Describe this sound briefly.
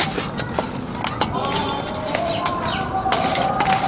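Hands rubbing small tangra fish with turmeric and salt in a steel bowl: faint, irregular clicks and wet squelches of fingers and fish against the metal.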